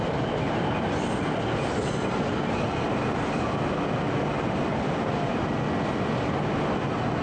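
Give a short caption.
Shinkansen train running on the tracks, a loud, steady rail noise that holds at an even level.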